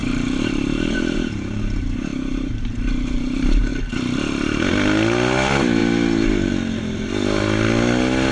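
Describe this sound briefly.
YX pit bike's four-stroke single-cylinder engine ridden along a gravel track, revving up and easing off several times through the gears, with occasional clatter and knocks.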